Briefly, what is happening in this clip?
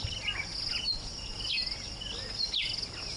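Bush ambience: a steady, high-pitched insect drone, with many short, falling bird chirps scattered irregularly over it.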